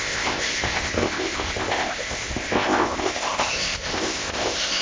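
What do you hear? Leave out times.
Steam locomotive hissing steam, with scattered sharp clicks.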